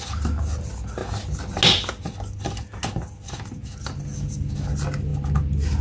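Oil filter cartridge cover being screwed onto its housing by hand: faint scattered clicks and rubbing, with one sharp click about one and a half seconds in.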